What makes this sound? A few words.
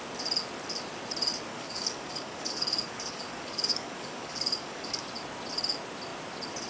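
cricket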